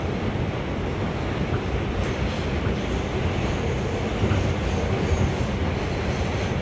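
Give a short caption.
Inside an R179 New York subway car running between stations: a steady rumble of wheels on rail with car noise.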